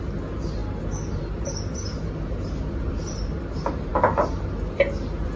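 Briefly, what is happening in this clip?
Fish curry simmering in a kadai on a gas hob.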